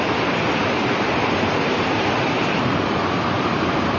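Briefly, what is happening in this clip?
Steady rush of fast-running stream water, an even unbroken wash of noise, with a few faint ticks over it.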